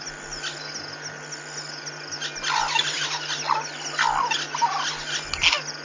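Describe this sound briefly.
Wild birds chirping and calling, many short calls from several birds, over a steady high-pitched insect buzz and a constant low electrical hum.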